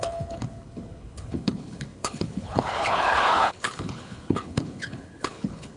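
Badminton rackets striking a shuttlecock, a series of sharp cracks, with court shoes squeaking, one long squeak at the start. Midway a short burst of crowd cheering marks the end of a point, then the strikes start again.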